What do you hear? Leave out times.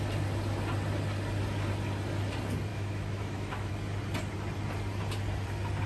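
Washing machine and tumble dryer running side by side, a Beko WTK mid-cycle and an Indesit IDV75: a steady low motor hum with scattered light clicks.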